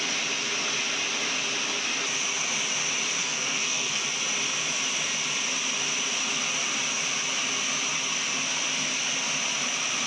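Sawmill machinery running steadily: a constant hiss with a high, even whine, holding the same pitch and level throughout.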